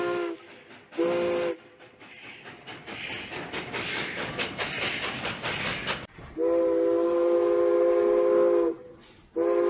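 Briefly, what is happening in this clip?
Nevada Northern Railway steam locomotive No. 81 working hard past, its exhaust chuffing in a fast, even beat.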